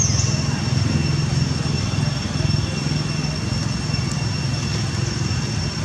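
A low, steady motor-vehicle engine hum that swells slightly and then eases, with a thin, steady high-pitched whine running through it.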